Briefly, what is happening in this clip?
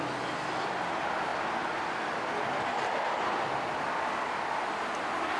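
Road traffic.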